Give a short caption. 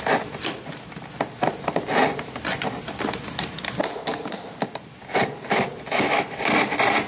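Utility knife blade cutting through corrugated cardboard along a curved line, an irregular run of short clicks and scrapes as it is drawn through in short strokes.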